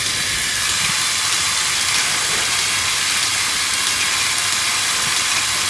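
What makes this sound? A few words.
toy motor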